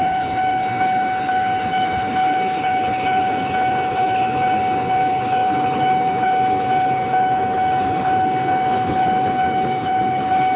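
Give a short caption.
Level-crossing warning bell ringing steadily in quick repeats as a KRL commuter electric train approaches.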